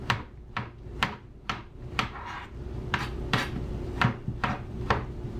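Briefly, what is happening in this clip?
Kitchen knife chopping peeled raw potatoes into cubes on a plastic cutting board.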